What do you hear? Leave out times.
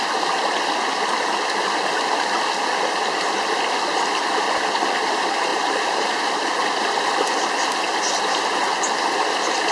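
Shallow creek water running steadily over rocks, an even, unbroken babble.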